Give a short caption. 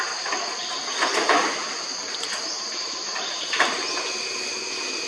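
Macaques scuffling on a corrugated metal roof.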